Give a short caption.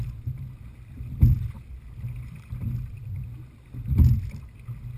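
Little River Marine Heritage 18 sliding-seat rowboat being rowed at a steady pace.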